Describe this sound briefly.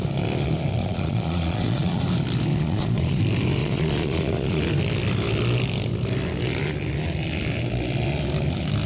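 Kawasaki KLX dirt bikes' single-cylinder four-stroke engines running hard and revving, racing on a motocross track.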